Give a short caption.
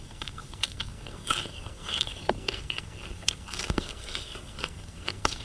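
A person biting and chewing crunchy raw vegetables, close to the microphone, with irregular sharp crunches throughout.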